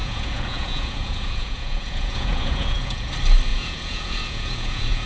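Honda Super Dream motorcycle being ridden along: the engine running under a steady rush of road and wind noise, with a brief louder thump about three seconds in.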